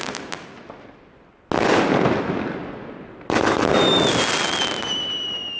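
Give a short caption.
Weco Shock Attack 35-shot firework battery firing.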